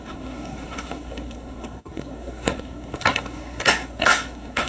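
Clear plastic stamp-set case and stamps being handled: a handful of sharp plastic clicks and crinkles in the second half, the two loudest close together about four seconds in.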